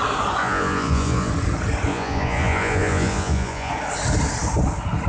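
Road traffic noise: a steady low rumble of passing vehicles, with a louder rushing sweep about four seconds in.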